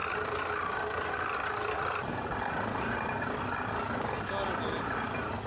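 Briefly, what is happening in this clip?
Geared clay-processing machine running steadily.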